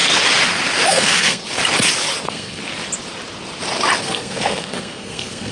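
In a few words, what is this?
dog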